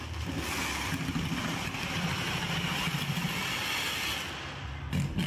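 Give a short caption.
Fireworks barrage going off nonstop: dense crackling and bursts over a low rumble.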